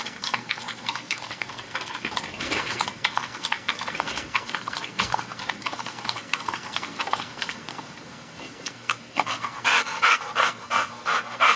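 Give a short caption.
American bully lapping water from a plastic bowl, a fast run of wet laps.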